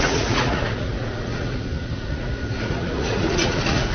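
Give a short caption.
Automatic pork slicing machine and processing-line machinery running with a steady low hum.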